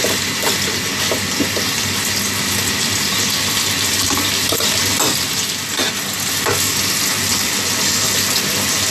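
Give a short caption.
Shrimp and green chilies frying in a pan on a gas stove, a steady sizzle, with scattered sharp clicks and knocks of the wooden spatula and the glass lid against the pan.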